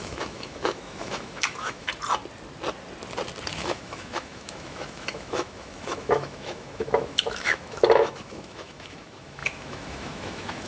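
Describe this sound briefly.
A person chewing crisp food close to the microphone.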